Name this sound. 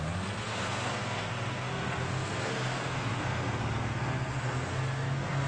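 car engine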